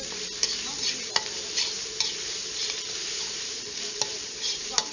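Pounded chili-and-herb curry paste sizzling in oil in a metal wok while a metal spatula stirs it, with a handful of sharp clinks as the spatula strikes the pan. The paste is being fried until fragrant.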